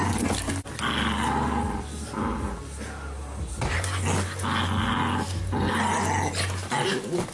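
Two Italian Greyhounds play-fighting, growling in a run of short, uneven bursts.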